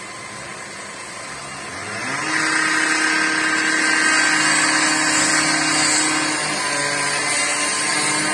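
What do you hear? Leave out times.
A large vehicle engine runs steadily under a noisy background.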